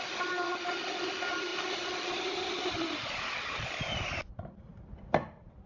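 Electric plunge router running and cutting a recess into plywood, a steady cutting noise with a motor whine that fades out about two and a half seconds in; the noise stops abruptly about four seconds in. A single sharp tap follows about a second later as the metal terminal plate is set into the recess.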